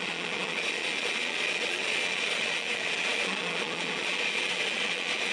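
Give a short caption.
Countertop blender running steadily, blending a pumpkin protein smoothie.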